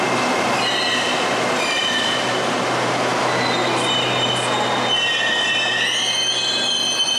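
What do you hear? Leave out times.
SRT Red Line electric multiple-unit train (Hitachi AT100) running alongside the platform and braking to a stop.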